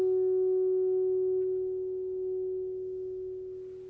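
Alto saxophone holding a long steady final note over a fading piano chord, the sound of a movement's closing bars. The saxophone tone tapers away in the last couple of seconds.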